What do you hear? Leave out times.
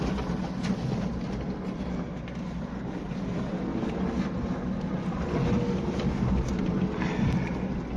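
A Suzuki Jimny heard from inside the cabin, crawling over a rough forest track: its engine drones steadily under tyre and track noise, with scattered knocks and rattles from the bumpy ground.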